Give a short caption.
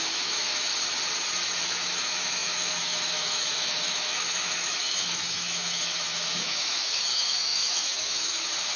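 Angle grinder cutting through the casing of a small submersible water pump's motor.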